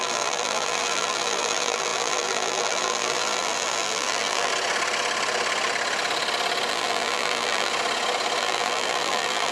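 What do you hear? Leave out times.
Axminster AW405FS scroll saw running, its reciprocating blade cutting through 8 mm plywood with a steady buzz.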